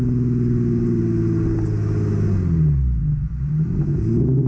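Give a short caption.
Nissan 350Z's 3.5-litre V6 through test pipes that replace the catalytic converters, leaving the exhaust nearly straight-piped, heard right at the tailpipe while driving. The note climbs under acceleration and drops sharply at each gear change, several times over. There is an exhaust leak, which the owner acknowledges.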